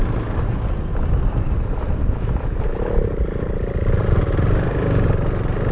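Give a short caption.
KTM 390 single-cylinder engine running at low speed on a rough gravel track, mixed with steady wind rush and scattered small knocks.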